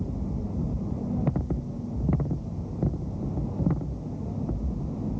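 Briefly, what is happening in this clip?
Wind rumbling on a camcorder microphone, with scattered clicks and crackles.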